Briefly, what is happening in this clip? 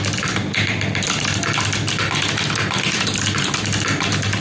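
Fast continuous typing on an iKBC MF87 mechanical keyboard with clicky Kailh BOX White switches, a stainless steel plate in a sandwich mount, no foam, and GMK keycaps.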